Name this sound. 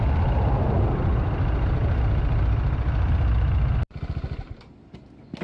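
motorcycle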